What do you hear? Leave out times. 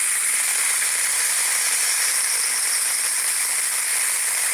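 Small handheld electric chainsaw running and cutting through a tree trunk.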